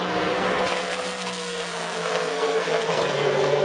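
GT1 racing car engine driving past at speed. The engine note rises and falls, stepping down in pitch about three seconds in.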